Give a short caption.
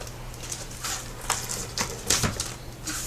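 Cardboard shipping box being cut open and unpacked by hand: scratchy rustling, scraping and light taps of cardboard flaps and packaging being handled, over a faint steady hum.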